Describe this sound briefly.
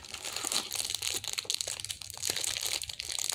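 Clear plastic wrapper crinkling and tearing as a squishy stress ball is unwrapped by hand.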